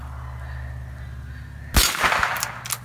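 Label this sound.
rifle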